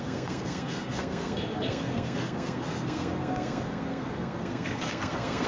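Hands rubbing and pressing paper on a glued pasteboard cover and wiping it with a crumpled tissue, with a few light taps early on and a louder brushing rub near the end, over steady street noise.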